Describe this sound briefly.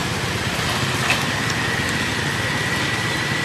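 Steady outdoor background rumble, with a faint, thin, steady high tone over it.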